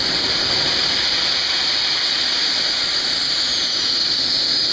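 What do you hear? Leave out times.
AMT AT-180 model jet turbine running steadily, a high whine over a rushing exhaust hiss.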